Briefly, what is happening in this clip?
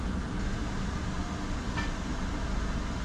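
Steady low rumble and hiss of a car idling, heard from inside its cabin.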